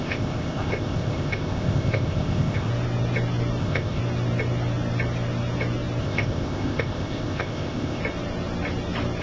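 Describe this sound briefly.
A steady low hum with faint, evenly spaced ticks running through it.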